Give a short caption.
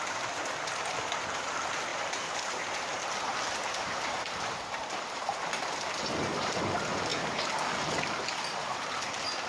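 Heavy rain mixed with hail pouring down on the street and rooftops: a loud, steady hiss dotted with many small hits.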